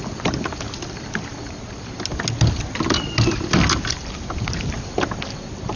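Irregular knocks and clatter against a fishing kayak as an angler fights a bass to the side of the boat and reaches down for it, the loudest knocks coming about two and a half to three and a half seconds in, with a brief squeak among them.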